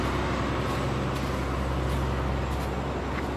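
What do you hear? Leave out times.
A heavy road vehicle passing close by.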